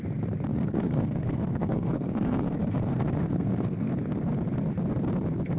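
Loud, steady wind buffeting on the microphone of a camera mounted at the stern of a Thames A rater sailing boat under way.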